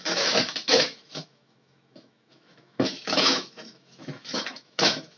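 Packing tape being peeled and ripped off a cardboard gift box in several short ripping bursts, with a pause of about a second and a half in the middle.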